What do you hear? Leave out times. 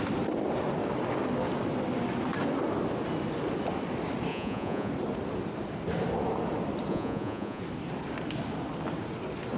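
Crowd noise from a congregation in a church: a dense hubbub of many people that slowly dies down.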